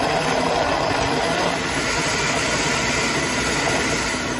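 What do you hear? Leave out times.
Countertop blender motor running, churning ice and frozen fruit into a thick smoothie, with a steady grinding whir.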